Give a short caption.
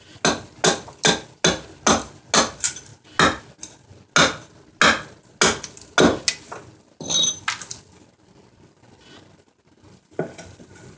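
Small carving axe chopping into a silver birch spoon blank on a chopping stump.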